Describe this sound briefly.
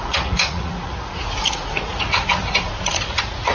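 Socket ratchet clicking in fast runs as a nut is worked off a length of threaded rod, with metal tool clinks.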